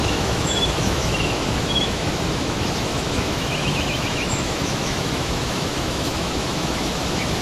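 Forest ambience: a steady rushing noise with a few faint, short, high bird chirps scattered through it, and a brief chattering call about four seconds in.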